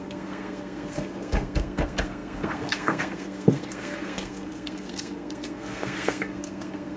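Hands turning over and rubbing a raw pork shoulder on a wooden cutting board, faint: a few soft, wet squishes and taps in the first half, and a brief soft rustle near the end, over a low steady hum.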